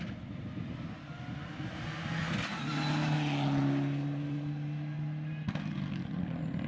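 Mitsubishi Lancer Evolution rally car's turbocharged four-cylinder engine passing close at speed. Its engine note holds steady and is loudest about two and a half to three and a half seconds in, then fades.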